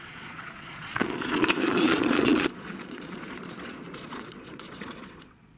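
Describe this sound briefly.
Toy semi-truck with a car-carrier trailer pushed by hand, its plastic wheels rolling and rattling along the floor.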